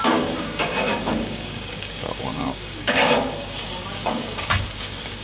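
Meat sizzling on a hot gas grill's grate, a steady hiss, with clacks of metal tongs as pieces are turned and lifted off, the loudest knocks under half a second in and near the middle.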